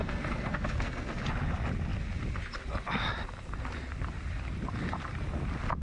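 Wind rushing over the microphone as an enduro mountain bike rides a trail at speed, with a steady run of sharp clicks and rattles from the tyres on roots and stones and the bike's chain and frame.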